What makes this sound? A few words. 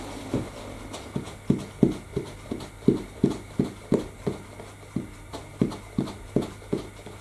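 squeeze bottle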